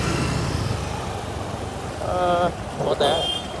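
Scooter engine running under way, with wind and road noise on the microphone while riding.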